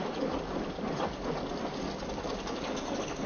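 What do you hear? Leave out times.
60-amp plasma cutter torch on a CNC plasma table, cutting sheet metal.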